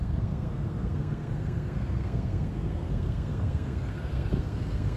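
Steady rumble of motor scooter and car traffic on a city street, mixed with wind on the microphone, recorded on the move.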